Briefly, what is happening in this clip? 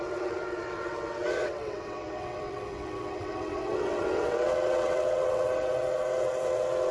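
Steam whistles of geared steam locomotives blowing long, overlapping blasts, several tones sounding at once as a shifting chord, with a hiss of steam under them.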